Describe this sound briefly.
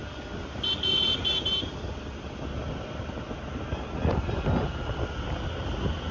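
Wind and road noise from riding on a motor scooter in traffic.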